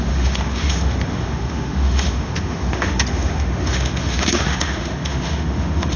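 Light clicks and rattles of small hobby parts being handled on a cluttered table, with one sharper click about four and a half seconds in, over a steady low rumble.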